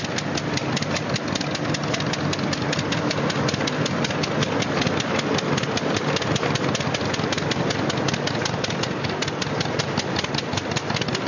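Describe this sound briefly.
Hart Parr 28-50 tractor engine idling with a rapid, even beat.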